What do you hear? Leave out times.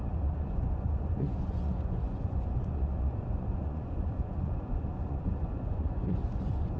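Steady low rumble of a car driving on a snow-covered road, heard from inside the cabin: engine and tyre noise without change.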